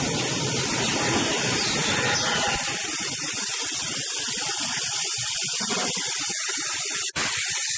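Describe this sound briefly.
Steady rushing, hiss-like din of solar water heater tank production machinery running on a factory floor.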